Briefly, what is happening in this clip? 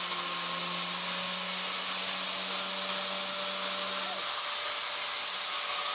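TOTAL electric biscuit jointer running at speed with a steady high whine while it cuts a biscuit slot in a pine board.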